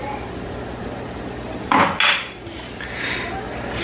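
Two sharp clacks, a fraction of a second apart about halfway through, as a plastic measuring spoon is put down on a granite countertop. Otherwise faint room tone.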